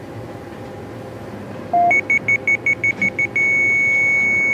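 Hospital patient monitor: about two seconds in, a brief lower tone, then a fast run of short high beeps, about five a second. At about three and a half seconds it goes into one unbroken high tone, the flatline alarm that signals no heartbeat.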